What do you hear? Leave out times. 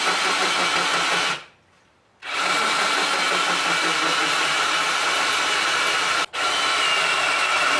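Cordless drill running a 1-1/8 inch hole saw into an aluminium intake manifold.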